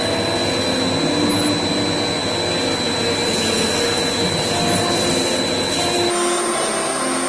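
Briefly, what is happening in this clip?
CNC vertical milling machine spot drilling a PVC block at 5000 RPM under flood coolant: a steady machining noise with a thin high whine and the hiss of coolant spray.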